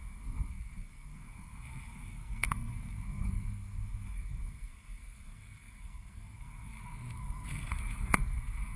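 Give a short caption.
Wind rushing over a GoPro camera strapped to the strut of a flying 14 m Switchblade kite: a heavy low rumble that swells and fades with the gusts.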